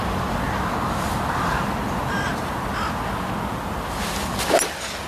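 A driver striking a golf ball off the tee: one sharp crack about four and a half seconds in, the loudest sound by far.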